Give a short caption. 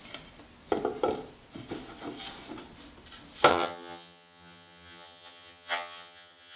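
Hands working wooden case parts: scattered light knocks and clicks with rubbing and scraping.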